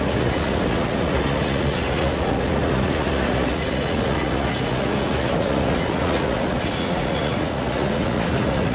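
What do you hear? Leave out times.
Covered hopper cars of a freight train rolling past close by: a steady rumble of steel wheels on rail, with scattered clicks and a faint wheel squeal at times.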